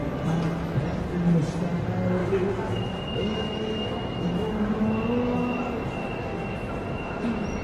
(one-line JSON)
{"title": "Madrid, subway, line - man sining new york, new york", "date": "2014-11-30 12:15:00", "description": "one of many subway performers entertaining passengers with frank sinatra's \"new york, new york\".", "latitude": "40.44", "longitude": "-3.68", "altitude": "703", "timezone": "Europe/Madrid"}